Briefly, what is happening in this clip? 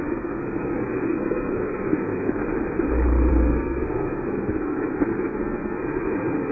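Steady rush and splash of water from the jets of a lit plaza fountain.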